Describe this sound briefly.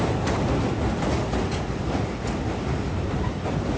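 Passenger train coaches running at speed, heard from an open doorway: a steady rumble of wheels on rail with occasional clicks.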